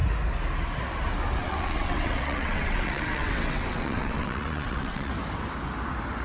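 Steady city street traffic noise: a continuous wash of passing vehicles with a deep low rumble, a little louder in the first couple of seconds.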